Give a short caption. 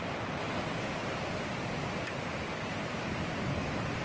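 Heavy rain pouring down on flat rooftops and a paved courtyard: a loud, steady, dense hiss.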